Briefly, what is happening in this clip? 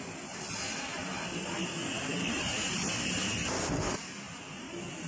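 100-amp CNC plasma cutter's torch cutting sheet metal: a loud, harsh hiss of the arc and air jet that drops to a quieter hiss several times and comes back as it moves from one cut to the next.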